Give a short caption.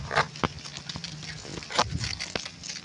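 Scattered sharp clicks and taps.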